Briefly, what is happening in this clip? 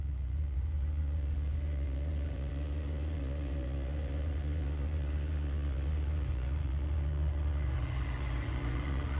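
John Deere 2025R compact tractor's three-cylinder diesel engine running steadily at working speed.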